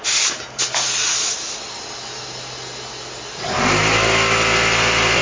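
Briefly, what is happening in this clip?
Air chuck hissing in short bursts on the valve of a motorcycle front tyre.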